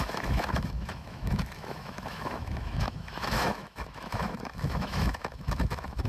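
Strong wind buffeting the microphone in irregular gusts, a low rumble with a brief louder rush of hiss about three and a half seconds in.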